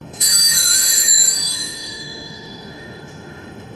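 A small high-pitched bell struck once, ringing out and fading away over about two seconds, signalling the start of Mass.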